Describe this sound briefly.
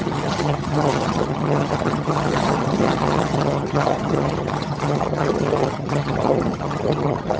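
Water sloshing and splashing as a person wades and pushes through shallow lake water.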